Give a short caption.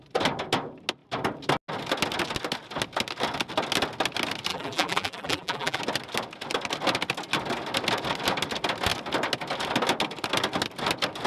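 Large hail pelting a vehicle's roof and windshield: a dense clatter of hailstone impacts.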